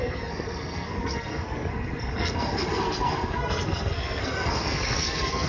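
Space Mountain coaster train running along its track, heard from a rider's seat as a loud, steady rumble, with a faint held tone over it in the second half.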